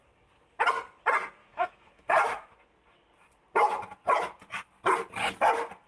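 Red-nose pit bull barking: about ten loud, short barks in two runs, with a pause around the middle.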